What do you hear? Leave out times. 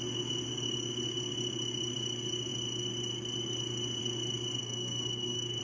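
Metal lathe running with its motor humming steadily while a 3/4-inch drill bit is fed into the spinning workpiece.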